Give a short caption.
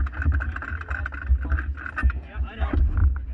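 Pit-area noise: a steady low rumble of wind on the microphone, scattered knocks and clatter of handling close by, and people talking in the background.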